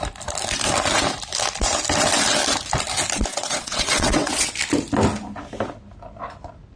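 Clear plastic shrink-wrap crinkling and tearing as it is pulled off a DVD case, with a few sharp clicks among the rustle. It stops about six seconds in.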